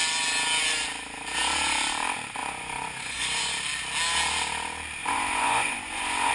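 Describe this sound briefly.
Dirt bike engine heard from on board, revving up and dropping off again and again through the gears.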